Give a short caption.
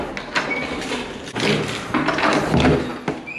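A door being unlocked and opened: a series of sharp knocks and thuds.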